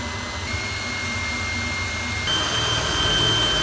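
Cordless drill drilling a hole into a wooden box, its motor whining steadily. The whine steps up in pitch slightly about a second in, then higher and louder about two and a half seconds in as the trigger is squeezed harder, and stops abruptly at the end.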